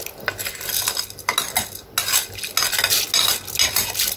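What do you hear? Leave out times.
Wheat grains are poured from a plastic bowl into a large metal pot of simmering broth.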